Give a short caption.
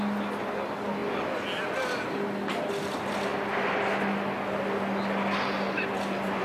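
Distant shouts and calls of footballers during a warm-up drill over a steady, engine-like low hum and a constant outdoor noise haze.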